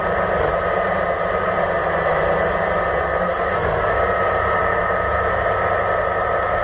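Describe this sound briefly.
Quadcopter drone's motors and propellers whirring steadily, heard from the camera on board.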